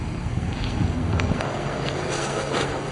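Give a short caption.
Near-quiet room tone with faint scattered clicks and light rustling.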